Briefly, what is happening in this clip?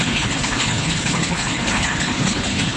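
Bulky-fabric spreading machine running as it lays fabric along the cutting table: a steady mechanical running noise with faint irregular clicks and rattling.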